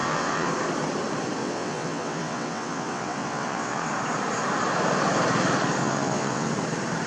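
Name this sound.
traffic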